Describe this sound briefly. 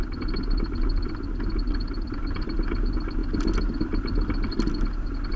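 Subaru Baja driving along a gravel road, heard from its roof rack: a steady low rumble of wind, tyres and engine, with scattered small ticks and a faint steady high whine.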